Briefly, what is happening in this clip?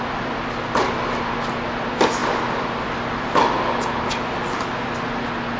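Tennis rally on an indoor hard court.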